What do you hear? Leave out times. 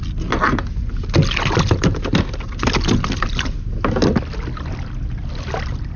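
Fishing kayak under way.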